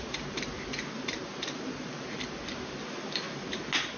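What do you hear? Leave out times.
Scattered sharp clicks and taps of metal kitchen utensils on a ceramic bowl.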